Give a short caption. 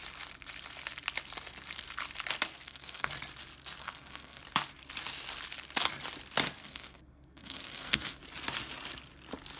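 A cardboard shipping box is cut and torn open by hand, with a run of sharp rips and cracks.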